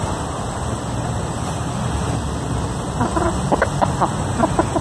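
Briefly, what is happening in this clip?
Backyard hens clucking while they dust bathe together.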